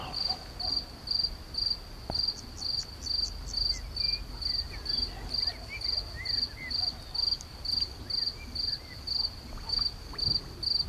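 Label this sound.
cricket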